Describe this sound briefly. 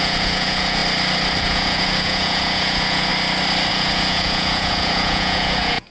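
A small engine running steadily at constant speed, with a few short knocks over it.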